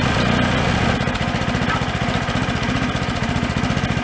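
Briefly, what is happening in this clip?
Kubota compact tractor's three-cylinder diesel engine idling steadily, with a few faint knocks over it.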